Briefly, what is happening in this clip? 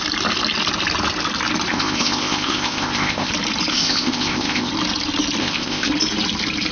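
Steady trickling, running-water noise.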